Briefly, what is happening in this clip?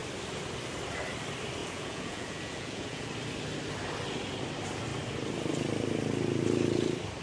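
Steady low engine rumble.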